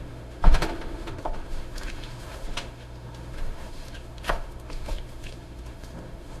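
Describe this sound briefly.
A spoon working through canned tomatoes in a saucepan, breaking them up.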